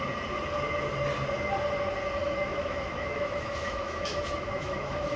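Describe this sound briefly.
Three-phase induction motor running steadily, a mechanical hum with a steady whine of several even tones.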